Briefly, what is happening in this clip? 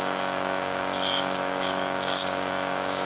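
Steady background hum with a few short, faint clicks and hisses.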